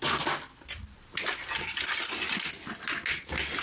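Light plastic clicks, taps and knocks of the Tascam Porta One Ministudio's plastic case being handled and turned over: a brief cluster at the start, then a longer run of irregular clicks from about one and a half seconds in.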